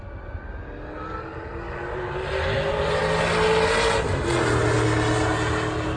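Racing saloon car's engine running hard as it approaches along the straight. The engine note rises and grows louder, passes at its loudest about three and a half seconds in, then drops in pitch and fades as the car draws away.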